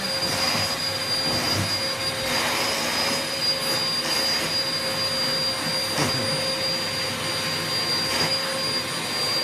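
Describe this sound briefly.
Vacuum cleaner running steadily with a high, even whine over its rushing air noise, its hose nozzle drawn over a cat's fur, giving irregular scratchy strokes.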